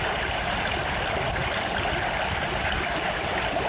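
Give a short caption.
Steady rush of flowing stream water, even and unchanging.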